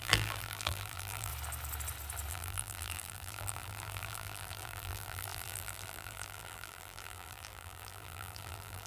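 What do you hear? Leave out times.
Chopped chilies and onion frying in oil in a metal pot, sizzling steadily, while a wooden spoon stirs them with many short knocks and scrapes against the pot. The mix is being cooked down and caramelized into chili oil.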